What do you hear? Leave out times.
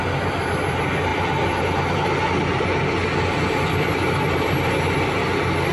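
Heavy diesel engines running steadily, a SANY hydraulic excavator working under load as it digs and swings earth into a tipper truck, making a continuous low drone.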